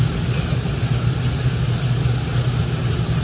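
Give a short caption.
Steady low hum of background room noise, with nothing else happening.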